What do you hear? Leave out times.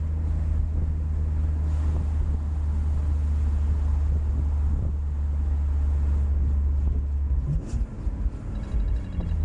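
BMW M3 driving along, heard from inside the cabin: a steady low engine and road drone.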